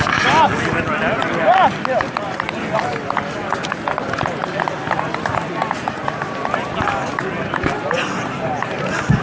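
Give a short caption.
Indistinct voices of many players talking at once in a handshake line.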